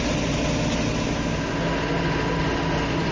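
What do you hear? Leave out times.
Truck-mounted mobile crane's diesel engine running steadily while it holds and lifts a heavy load.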